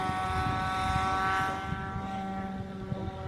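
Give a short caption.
Motor and propeller of a Robbe Skywind RC sailplane droning overhead under power.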